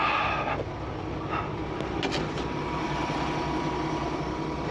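Semi truck's diesel engine idling steadily, with a short rough scraping noise in the first second and a couple of light clicks about two seconds in.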